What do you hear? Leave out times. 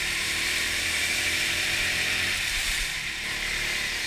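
Go-kart motor running under load while driving around the track: a steady low drone with a whine whose pitch rises and falls with speed through the corners.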